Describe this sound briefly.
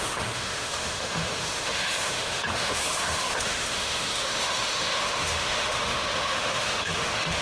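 Cubed beef frying in beef suet and its own juices in a wide, thick steel pot, a steady sizzle as the meat cooks down on low heat.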